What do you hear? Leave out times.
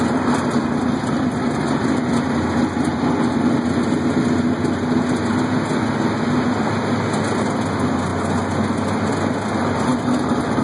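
Engine noise heard from inside a push truck's cab as it push-starts a winged sprint car on a dirt track.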